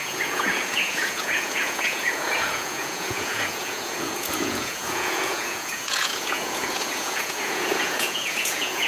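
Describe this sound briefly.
Forest ambience: a steady high whine under many quick chirps.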